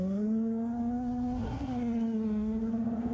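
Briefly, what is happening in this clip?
FPV racing quadcopter's brushless motors and propellers whining, heard from the onboard camera.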